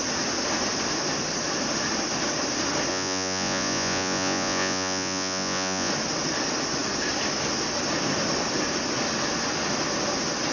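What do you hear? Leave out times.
Steady outdoor background noise: a continuous high-pitched hiss over a fainter rushing sound, unchanging throughout, with no distinct knocks or calls.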